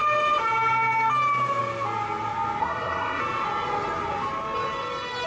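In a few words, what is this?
siren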